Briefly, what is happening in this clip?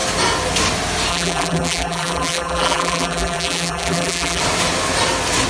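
Plastic thermoforming line running with its inline crusher grinding the perforated sheet scrap. A steady mechanical hum and hiss carry frequent irregular clacks and knocks.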